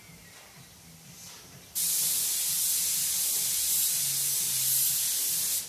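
Compressed-air spray gun hissing in one continuous burst of about four seconds, starting and stopping abruptly.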